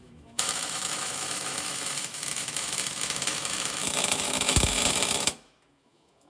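Welding arc burning steadily for about five seconds and then cutting off suddenly, as a 12-gauge Hardox 450 steel wear-plate liner is plug welded to a combine feeder house floor.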